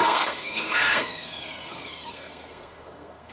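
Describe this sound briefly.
A starter motor on a 1982 VW Caddy's 1.6-litre diesel is jumped by hand with wires: it whirs up and down in spurts, with several loud sharp snaps.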